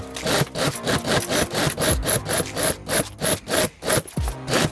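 Industrial sewing machine stitching slowly along a zipper strip to sew in a stiffening wire, its needle strokes going in an even rhythm of about three to four a second.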